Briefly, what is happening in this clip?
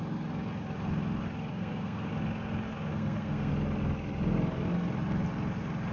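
A small motorboat's engine running steadily under way, a low even drone with no change in speed.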